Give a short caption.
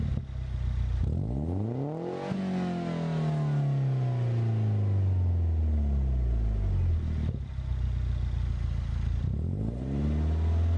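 Citroen DS3 1.6 THP turbocharged four-cylinder engine breathing through a Supersprint full exhaust system, revving repeatedly.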